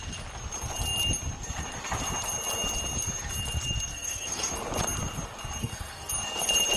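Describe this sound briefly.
Mountain bike riding over a dirt trail: tyres rolling on rough ground and the bike rattling and knocking over bumps, with a steady low rumble throughout.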